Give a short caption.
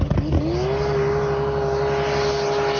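Toyota 1JZ inline-six in a BMW E30 drift car, held high in the revs through long slides while the tyres screech.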